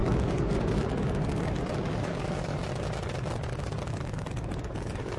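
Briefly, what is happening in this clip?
Rocket launch roar.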